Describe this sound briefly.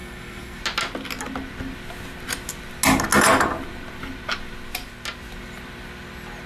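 Pliers and small threaded metal pins clicking and knocking against the plastic handle and aluminium trip plate of a Van Dorn water sampler as the pins are unscrewed and the plate is handled. The clinks come irregularly.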